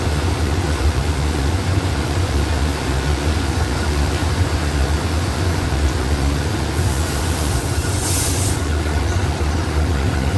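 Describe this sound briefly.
Alsthom diesel-electric locomotive idling at a standstill, a steady low engine rumble.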